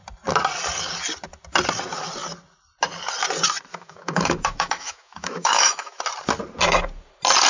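Kitchen crockery, glassware and cutlery clinking and clattering in about seven short, separate bursts with silences between them. The last burst, near the end, is the loudest.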